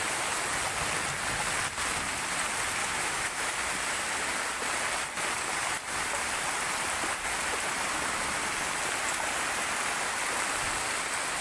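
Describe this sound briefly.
A steady rush of water: heavy rain, with flash-flood water pouring off the mountainside and across the road.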